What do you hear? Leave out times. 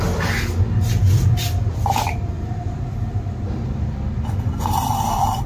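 Drinking cups being handled and moved about on a hard tabletop: a few short knocks and clinks that ring briefly, over a steady low hum.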